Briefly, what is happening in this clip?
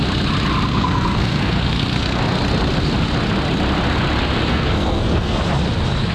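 Go-kart engine running continuously, heavily buffeted by wind on the microphone.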